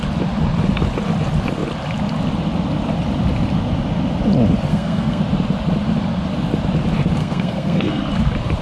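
Stream water rushing steadily, mixed with a low, gusty rumble of wind on the microphone.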